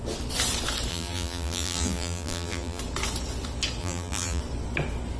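Wooden spoon stirring chicken pieces and whole spices in a pot of water: faint sloshing with scattered light clicks and knocks of the spoon against the pan.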